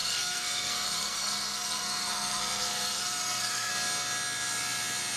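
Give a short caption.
A board is set down on the table with a few light knocks.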